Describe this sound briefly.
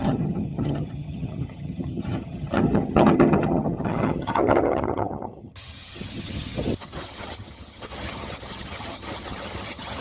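Air carbon arc gouging through the worn, cracked steel skin of an excavator bucket: a loud jet of compressed air hisses through the carbon-rod arc. Several times it gives way to uneven, spitting crackle as the arc cuts and blows out molten metal.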